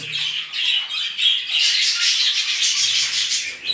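A flock of budgerigars chattering, a dense continuous stream of rapid high chirps and warbles.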